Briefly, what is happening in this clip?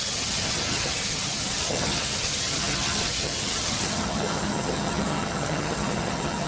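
Vintage passenger coaches of a steam-hauled train rolling slowly past a platform. There is a steady rumble of wheels on rail, and two long stretches of loud hissing.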